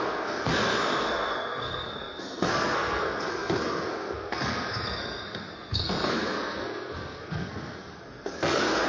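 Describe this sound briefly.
Squash rally.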